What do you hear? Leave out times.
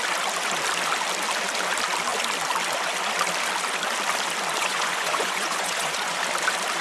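Steady pond water ambience: an even wash of trickling water, with many small drips and splashes.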